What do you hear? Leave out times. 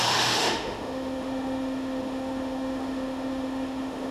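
Electric arc welding.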